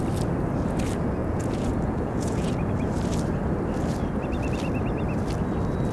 Soundscapes > Nature
life on the shoreline of the bay - 12.25
An estuary soundscape.
field-recording, beach, birds, estuary